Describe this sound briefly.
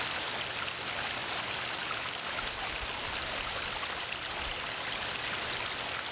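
Garden koi pond waterfall splashing, a steady even rush of falling water.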